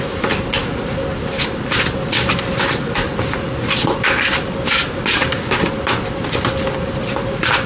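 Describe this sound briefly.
A deck of tarot cards being shuffled by hand, with irregular clusters of quick card slaps and flicks.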